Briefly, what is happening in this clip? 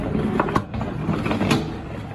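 Small plastic combat robots' spinning weapon motors whirring steadily, with several sharp hits as the plastic blades strike the opponent and the arena.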